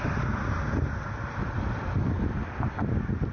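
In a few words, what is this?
car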